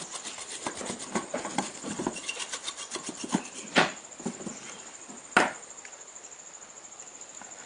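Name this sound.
rubbing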